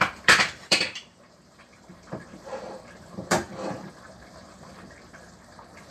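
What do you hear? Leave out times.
Metal cookware being handled: pots, pans and lids clattering and clanking against each other and the counter.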